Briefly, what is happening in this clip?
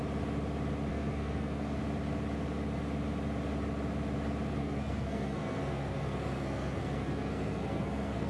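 Steady drone of a single-engine Piper's piston engine and propeller heard inside the cockpit during the landing approach.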